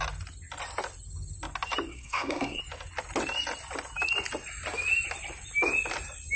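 Footsteps on a lashed bamboo footbridge with knocks and clicks. From about one and a half seconds in, a short high squeak comes roughly every ¾ second.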